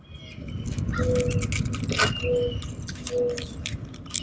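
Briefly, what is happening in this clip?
Birds feeding on a seed-filled platform feeder: sharp clicks and taps of bills and feet on seed and the feeder tray, with short bird chirps in the background.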